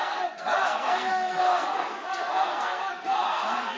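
Crowd chanting a fighter's name over and over, many voices shouting together; the audience is going crazy.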